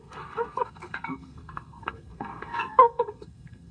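Short muffled laughs and vocal noises from two girls eating biscuits off plates without using their hands, mixed with small clicks and crunches. The sounds come in scattered bursts, busiest near the start and again around three seconds in.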